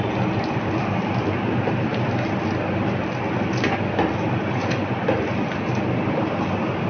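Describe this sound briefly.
Metal potato masher crushing boiled potatoes on a steel plate.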